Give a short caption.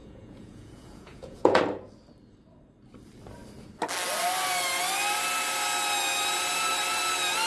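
A couple of handling knocks.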